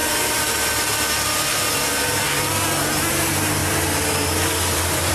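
Mini tricopter's three electric motors and propellers buzzing steadily as it flies low, their pitch drifting a little as the throttle changes.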